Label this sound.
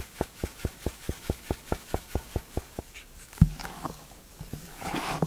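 sieve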